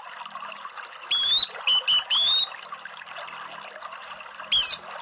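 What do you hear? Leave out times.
Orange-headed thrush (anis merah) singing over a steady rush of flowing water.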